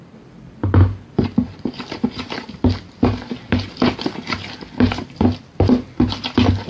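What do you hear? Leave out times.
A metal spoon stirring a thick semolina dough in a bowl.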